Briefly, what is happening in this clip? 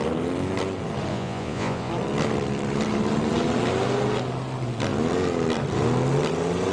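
Several demolition-derby cars' engines revving through open exhaust stacks, many pitches rising and falling over one another without a break. Occasional sharp knocks of cars hitting one another sound over them.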